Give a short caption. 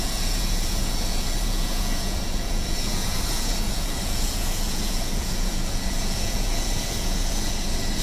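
Steady low rumble and hiss of a car idling and creeping in slow city traffic, heard from inside the car.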